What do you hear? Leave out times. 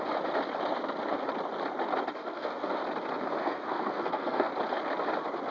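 Wooden roller coaster train rumbling and clattering along its track, heard from on board the moving car as a steady, loud rush.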